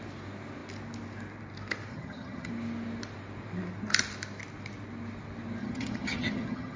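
An eggshell is pried and cracked apart by fingers. It gives a few faint crackles and clicks, the sharpest about one and a half and three and a half seconds in, from a tough shell that won't break cleanly. A faint steady low hum runs underneath.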